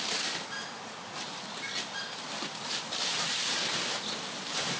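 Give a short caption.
Smew ducklings peeping faintly in short, high, repeated notes.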